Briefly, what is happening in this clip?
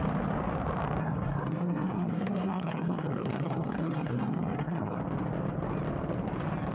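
Antares rocket's first stage, two AJ26 kerosene-oxygen engines, heard from a distance during ascent: a loud, steady roar with crackling.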